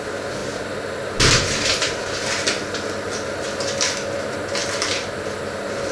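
Kitchen handling noise: one sharp bang about a second in, followed by a few lighter knocks and clicks, over a faint steady hum.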